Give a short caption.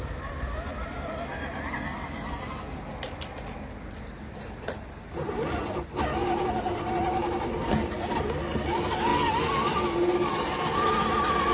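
Electric motor and gear drivetrain of an RC scale crawler whining, the pitch wavering up and down with the throttle.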